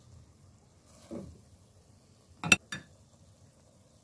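Two sharp clicks about a quarter of a second apart, a little past halfway through, over a faint hiss and a soft rustle just before them.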